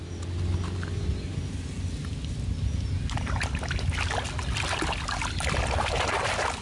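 Water splashing and sloshing as a hand scrubs a small plastic toy car in a tub of muddy water, starting about three seconds in, over a steady low rumble.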